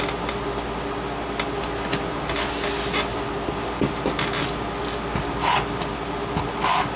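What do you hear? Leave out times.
Paper handling on a tabletop: short rustles and light clicks as die-cut paper pieces are picked up and pressed onto a scrapbook page.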